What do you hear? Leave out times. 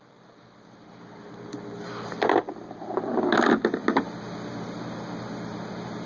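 Balls on a tabletop mini pool table clacking against each other and the rails as a cat paws them, with some dropping into the pockets. The knocks come in about six short clusters.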